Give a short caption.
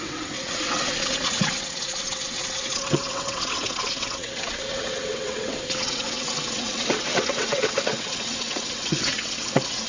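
Kitchen sink faucet running into plastic bottles held under it as they are rinsed out, with a few light knocks of plastic.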